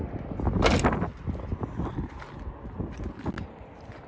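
Wind rumbling on the microphone outdoors, with a louder noise burst about a second in and scattered knocks and scuffs after it.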